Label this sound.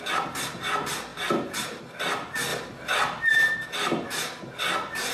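hand plane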